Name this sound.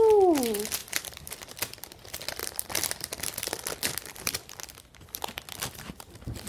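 plastic bag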